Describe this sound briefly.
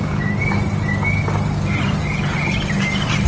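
Two pugs playing and wrestling on grass, with dog sounds over a steady low hum.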